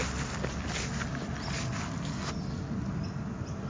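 Footsteps and rustling through long grass and weeds for about two and a half seconds. After that it goes quieter, with a few short, high chirps.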